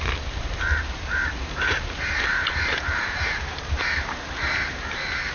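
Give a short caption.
Crow cawing repeatedly.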